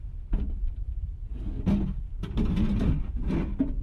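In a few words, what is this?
fuel hose fitting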